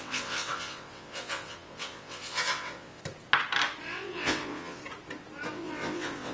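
Sharp clicks, taps and small metallic rattles from hands working the back-panel thumbscrews and metal case of a Synology DS413j NAS. A high-pitched voice talks in the background.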